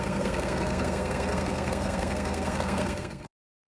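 A machine running steadily with a fast, even mechanical rattle, which stops abruptly about three and a half seconds in.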